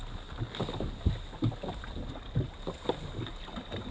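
Wind on the microphone and irregular low knocks and slaps of water against a fishing boat's hull, with a faint steady high whine.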